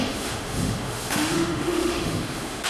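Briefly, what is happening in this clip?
Strikes landing on a karateka's body and gi during a Sanchin kitae conditioning test: several sharp slaps and thumps.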